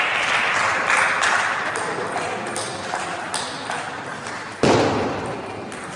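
Table tennis balls clicking, hit by bats and bouncing on tables, from the match and the neighbouring tables in the hall, with one louder sudden thump about five seconds in.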